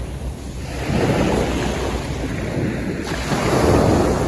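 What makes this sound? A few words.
ocean waves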